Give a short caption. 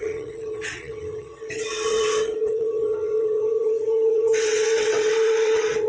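Paper pulp egg tray forming machine running: a steady motor whine throughout, with three bursts of air hiss.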